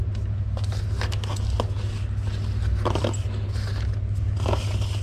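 Handling noise from an electric fishing reel and its power cable: scattered short clicks and rustles as they are picked up and moved, over a steady low hum.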